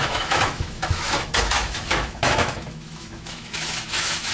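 Knocks, clicks and clatter of kitchen items being moved about on a counter as it is cleared, with several sharp knocks in the first three seconds, then quieter handling.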